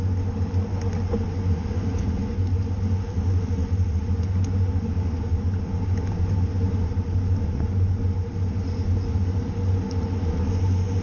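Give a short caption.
Steady low rumble of wind and road noise on a rider's onboard camera microphone while riding a bicycle at race speed.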